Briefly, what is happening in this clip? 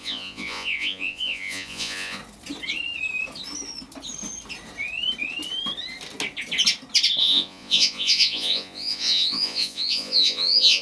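Eurasian skylark singing: a long, near-continuous outpouring of rapid, high warbling and trilled notes, broken by brief pauses.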